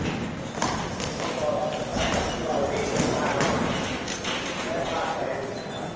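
Boxing gloves landing with a series of sharp, irregular thuds during an exchange of punches, with voices shouting in the hall over them.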